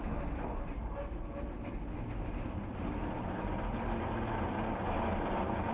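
Freight train's loaded container wagons rolling past close by, a steady rumble and rattle of steel wheels on rails.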